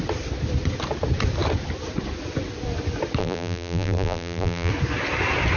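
Footsteps on paving stones at a walking pace, about two steps a second, over a faint steady tone. A soft hiss comes in near the end.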